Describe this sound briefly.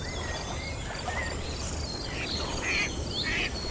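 Outdoor nature ambience of birds calling and singing over steady, pulsing insect chirping.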